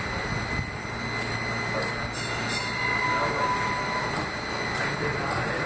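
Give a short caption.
A 2005 Kinki Sharyo light rail car standing at a station with its doors open: a steady hum and hiss of its onboard equipment, with a thin, steady high-pitched whine.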